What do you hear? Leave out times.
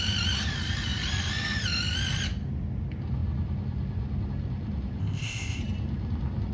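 Small electric motors and gears of a DieCast Masters CAT 297D2 RC skid steer whining high, wavering in pitch.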